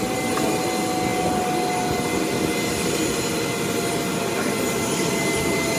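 Small gas-turbine auxiliary power unit running steadily, supplying start air for a Concorde Olympus 593 engine: a dense rush with a high whine whose main tone drifts slowly down.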